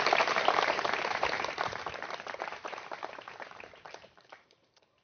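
Crowd applauding, a dense patter of many hands clapping that fades out over about four and a half seconds.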